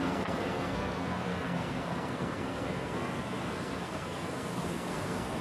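City street traffic: vehicles, including a van and SUVs, driving past with a steady wash of engine and tyre noise that eases slightly as they move off.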